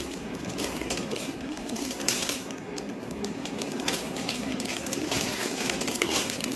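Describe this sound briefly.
Thin plastic sachet crinkling and crackling steadily as it is handled and crumpled in the hands.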